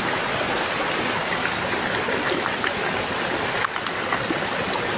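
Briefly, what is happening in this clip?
Shallow stream running over rocks, a steady even rush of water.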